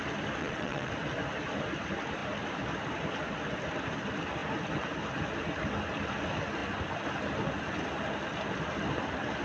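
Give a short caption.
Muddy water rushing steadily through a cut dug in a mud bank, an unbroken rushing noise with no pauses.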